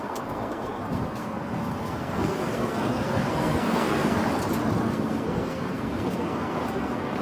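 A car driving past on the street: its road noise swells to a peak about halfway through and then fades away.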